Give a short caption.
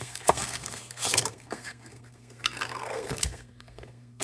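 Sealed boxes of Panini Prestige football cards being torn open by hand: wrapping and cardboard crinkling and tearing in irregular bursts, with foil card packs rustling and clicking as they are pulled out and stacked.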